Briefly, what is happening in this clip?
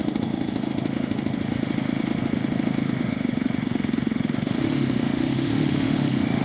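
DLE 55cc single-cylinder two-stroke petrol engine of a 30% scale RC Sbach 300 idling as the plane taxis, turning a 23x8 wooden propeller.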